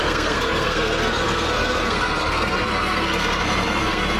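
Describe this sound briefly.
Hyundai 220-9SH excavator's diesel engine running steadily at idle.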